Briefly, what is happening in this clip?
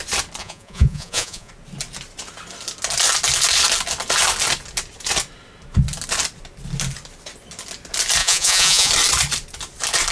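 Foil trading-card pack wrappers being torn open and crinkled in three bouts of crackling. Two dull knocks come between them.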